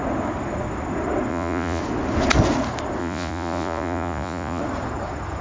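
A golf iron striking the ball once, a single sharp click about two and a half seconds in, on a short pitch shot from the grass, with wind rumbling on the microphone throughout.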